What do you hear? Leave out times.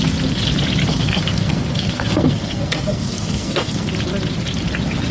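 Rice frying in a large steel wok.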